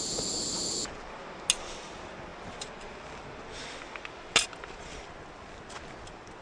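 Insects buzzing steadily at a high pitch, cut off suddenly about a second in. Then a quiet outdoor background with a few sharp, irregular clicks or taps, the loudest about four and a half seconds in and again near the end.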